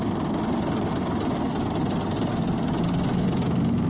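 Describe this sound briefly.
Tracked infantry fighting vehicle driving past close by, its engine running steadily.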